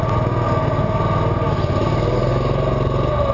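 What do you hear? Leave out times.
Garden pulling tractor's engine running steadily at close range.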